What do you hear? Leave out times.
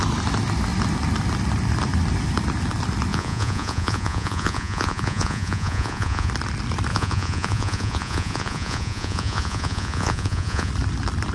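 Steady rain falling on a flooded street.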